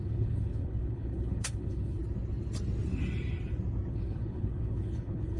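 Steady low rumble of engine and road noise heard inside the cabin of a Maruti Suzuki Brezza on the move, with a couple of short clicks in the first three seconds.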